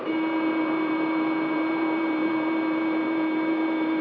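Evidential breath-test machine sounding one steady, unwavering tone while a woman blows hard and continuously into its mouthpiece. The tone comes in a moment after she starts blowing, the sign that the machine is taking her breath sample, with a faint rush of breath underneath.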